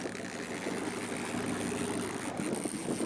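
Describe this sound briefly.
Fishing boat's engine running steadily with a low drone.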